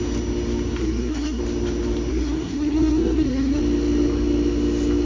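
A steady low electrical hum, with faint soft strokes of a paintbrush on wooden trim.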